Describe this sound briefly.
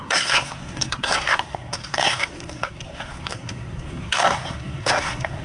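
A metal spoon and chopsticks tossing chopped raw chicken in marinade in an aluminium bowl: irregular clinks and scrapes against the bowl, mixed with the wet squishing of the meat.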